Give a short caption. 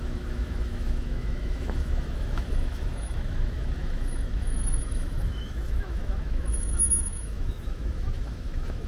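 Busy city street ambience: steady traffic on an adjacent multi-lane road, with indistinct talk from nearby pedestrians.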